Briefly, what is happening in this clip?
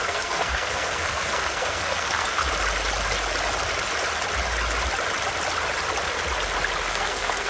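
Shallow rocky stream running over stones and through a line of stacked rocks: a steady rush and babble of water.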